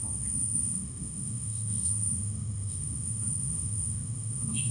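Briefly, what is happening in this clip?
Steady low rumble of water running through a small stone-walled ditch, with a continuous high-pitched whine over it and faint scattered chirps.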